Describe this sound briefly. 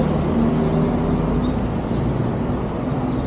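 Street traffic.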